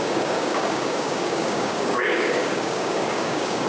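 Steady room hiss with a faint, distant voice calling out briefly about two seconds in, an audience member answering a question from the stage.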